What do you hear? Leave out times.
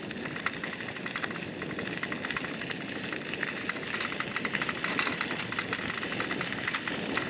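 Bicycle rolling along a gravel path: a steady crunch of tyres on grit and small stones, dense with small clicks.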